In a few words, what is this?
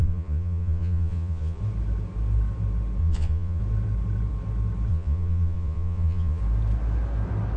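rumble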